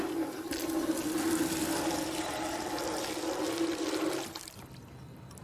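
Water poured out of a plastic bucket, splashing steadily; it starts just under half a second in and cuts off about four and a half seconds in.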